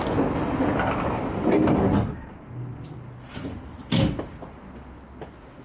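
Inside a standing train's cab, a noisy clatter and rumble for about two seconds, then a single sharp door thump a little after four seconds in.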